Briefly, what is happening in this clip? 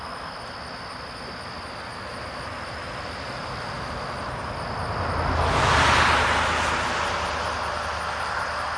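Road traffic passing close by at highway speed.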